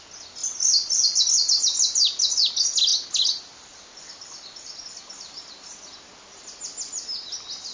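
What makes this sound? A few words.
songbird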